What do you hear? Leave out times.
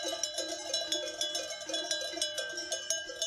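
Sheep bleating.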